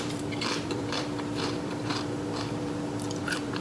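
A person chewing a mouthful of food, with a sharp click as the bite is taken and then soft, irregular crunches and mouth sounds.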